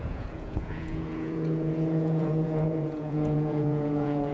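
Extra 300 aerobatic plane's six-cylinder Lycoming piston engine and propeller running at high power in flight, a steady buzzing drone. It grows louder about one and a half seconds in and drops slightly in pitch about three seconds in.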